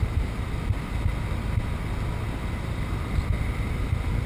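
Wind buffeting the microphone: irregular low thumps a few times a second over faint outdoor background, with no clear engine or water sound.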